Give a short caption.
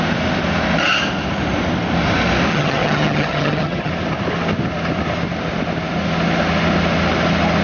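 Volvo EC360BLC hydraulic excavator's diesel engine running steadily while the upper structure slews.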